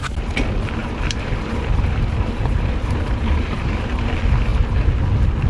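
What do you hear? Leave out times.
Wind buffeting the microphone of a rider-mounted camera on a mountain bike rolling along a dirt track, with tyre noise and the bike rattling over the bumps.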